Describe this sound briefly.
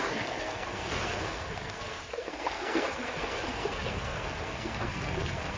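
A river running steadily over stones, with a few brief louder noises now and then.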